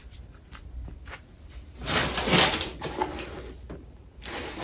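Rustling and scraping as a thin foam sneaker insole is handled and pushed back into the shoe, with a few faint clicks first and louder rubbing about two seconds in and again near the end.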